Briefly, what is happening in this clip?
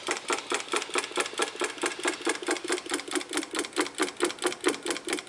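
Homemade solenoid engine running steadily, with a fast, even clicking as the solenoid pulls the piston over and over.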